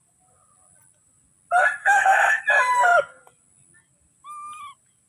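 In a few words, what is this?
rooster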